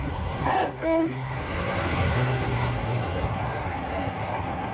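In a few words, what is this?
freight train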